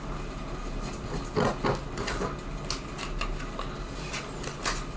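Trading cards being handled and set down on a tabletop: a few faint taps and rustles, the clearest near the middle and near the end.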